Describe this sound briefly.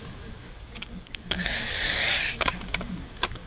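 LEGO bricks clicking and scraping as hands press and wiggle a piece into a tight, exactly aligned fit: irregular small plastic clicks.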